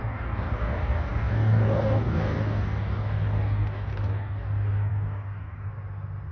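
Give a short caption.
A motor vehicle's engine running.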